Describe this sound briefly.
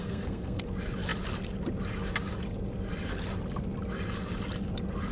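Sea water lapping against a kayak's hull with a steady low hum beneath.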